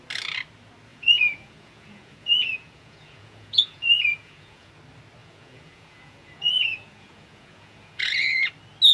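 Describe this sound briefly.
Caged drongo singing.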